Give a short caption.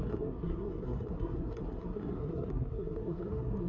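Steady rush of wind and tyre rumble picked up by a camera mounted on a racing bicycle riding at race speed, loud and unbroken.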